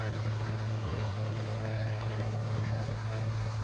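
An engine running steadily at idle, an even low hum with no change in speed.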